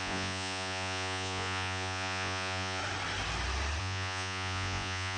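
Truck-mounted DTH borewell drilling rig running steadily: the engine's deep hum under a broad hiss of compressed air, swelling somewhat about three and a half seconds in.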